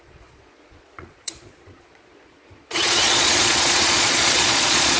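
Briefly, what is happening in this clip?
Electric jigsaw fitted with a wooden sanding stick instead of a blade, running and sanding inside a notch in a wooden block.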